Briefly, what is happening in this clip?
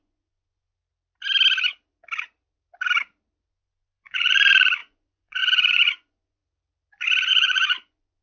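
Weasel calling.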